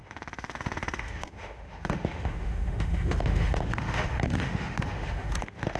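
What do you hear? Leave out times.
Blank gunfire from WWII reenactors.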